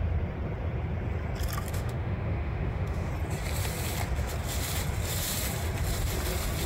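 Plastic bag crinkling and rustling as it is handled, with a short rustle a couple of seconds in and steady crinkling from about halfway through, over a steady low rumble.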